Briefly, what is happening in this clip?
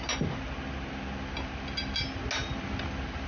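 Black steel bracket pieces being handled and fitted together by hand, giving irregular metal clinks and knocks, some in quick clusters, over a steady low hum.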